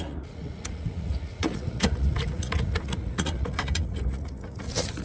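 Clicks, taps and light scrapes of hands handling an antenna cable on roof tiles, over a low steady rumble; the clicks come thick from about one and a half seconds in.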